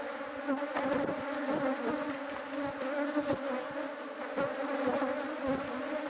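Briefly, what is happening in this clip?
Honeybees buzzing in large numbers around an opened hive: a loud, continuous drone that swells and dips as bees fly close past.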